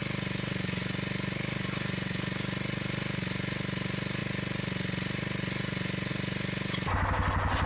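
ATV engine idling with a steady, even pulse. About seven seconds in it gets noticeably louder and more throbbing.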